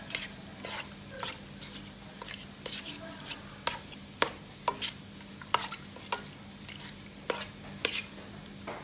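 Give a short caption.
Plastic spoon stirring chunks of pork liver and pork belly in a nonstick pot.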